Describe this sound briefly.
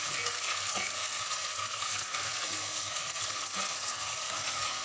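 Pieces of rohu fish and potato sizzling steadily in spiced oil in a pot as a spatula turns them, with a few soft scrapes and knocks against the pot.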